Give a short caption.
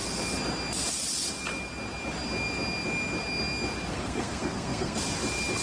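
Diaper production line's conveyor and stacking machine running with a steady mechanical noise and a constant high whine.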